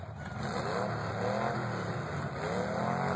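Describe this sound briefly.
Demolition derby cars' engines running and revving hard, their pitch rising and falling over and over as several cars accelerate and push against each other in dirt.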